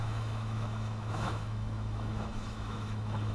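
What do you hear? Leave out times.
A steady low mechanical hum runs throughout, under faint rustling and clicks as a camping tarp is pulled from its bag and unrolled on grass.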